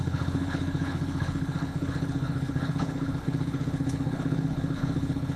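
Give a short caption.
Small 110 cc single-cylinder ATV engine running steadily in gear, driving the raised rear axle through the chain with the wheels spinning freely. The chain is running in a new chain slider and rubs against it because of runout at the sprocket nut.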